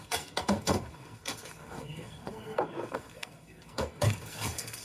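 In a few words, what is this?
tapping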